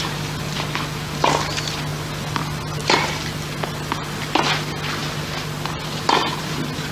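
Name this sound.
tennis ball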